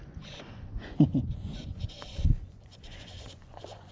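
A man's breathing and two short wordless vocal sounds, about a second in and halfway through, over wind on the microphone.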